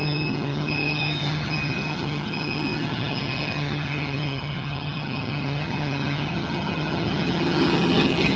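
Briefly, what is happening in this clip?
Road traffic passing.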